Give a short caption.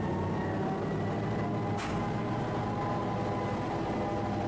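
EMD GP16 diesel locomotive passing close at low speed, its diesel engine running steadily.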